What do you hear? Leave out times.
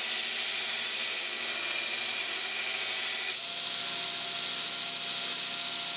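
Belt grinder running with a steel knife blade pressed against a coarse 36-grit belt on the flat platen, a loud steady grinding hiss over the motor's hum as the bevel is ground.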